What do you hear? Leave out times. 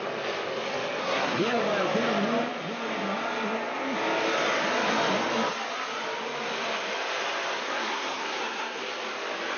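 A pack of dirt-track hobby stock race cars running at speed around the oval, their engine notes rising and falling as they power through the turns and pass by.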